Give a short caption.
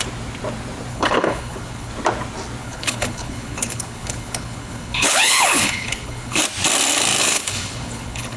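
Pneumatic impact wrench hammering the bolts of an inboard boat's prop-shaft coupler tight. It runs in several short bursts.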